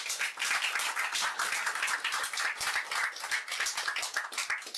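Audience applauding: many hands clapping in a dense patter that thins out and stops near the end.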